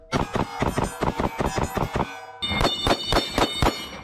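Handgun fired in two rapid strings, about six shots a second with a short pause between, at steel plate targets that ring when hit, most clearly in the second string.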